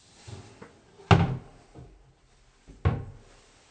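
Bathroom vanity cabinet doors being shut, two sharp knocks about two seconds apart, one door after the other.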